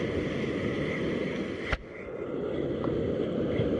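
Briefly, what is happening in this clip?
Sea surf washing over shore rocks with wind on the microphone, a steady rushing noise.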